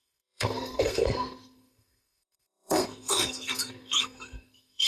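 Scrap-metal parts clinking and clattering as they are handled and positioned with locking pliers, in three short bursts of sharp knocks: about half a second in, around three seconds in, and near the end.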